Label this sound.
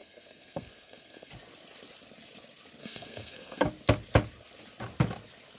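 chopping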